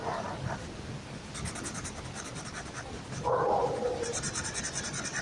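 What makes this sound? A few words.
marker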